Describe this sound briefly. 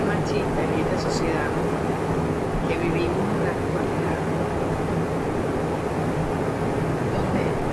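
A loud, steady low hum and rumble, like a running fan or motor, with faint snatches of a voice over it.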